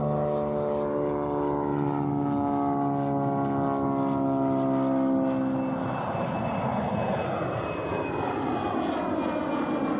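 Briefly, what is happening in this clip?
Propeller aircraft passing low overhead.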